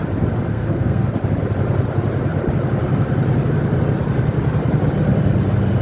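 Steady low drone of a cargo ship's engines and machinery under way, over a constant rushing noise; the hum grows stronger about halfway through.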